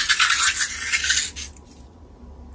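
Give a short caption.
A plastic spoon scraping and stirring liquid slime around a plate in three long strokes.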